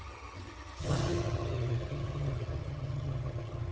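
BMW E92 M3's V8 engine starting about a second in, flaring up briefly, then settling into a steady loud idle through its quad exhaust.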